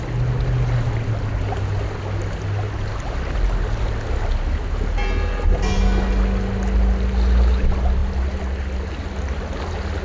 Emonska cesta, Ljubljana - flow of Gradaščica river
small Gradaščica river carries a lot of water and is flowing quickly after rainy days
(Sony PCM D50, DPA4060)
Ljubljana, Slovenia, 5 November 2012, 23:15